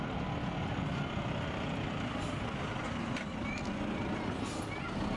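Diesel engine of a Renault heavy tractor unit running steadily as it pulls a loaded low-loader trailer past close by, a continuous rumble mixed with road noise.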